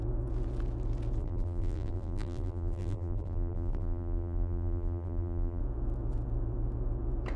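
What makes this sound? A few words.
hum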